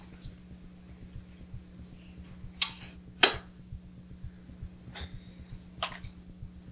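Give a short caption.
Laptop keyboard keys and clicks tapping irregularly while a search is typed and a result opened, over a steady low electrical hum.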